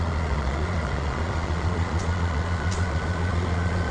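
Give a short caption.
Diesel-electric freight locomotive running.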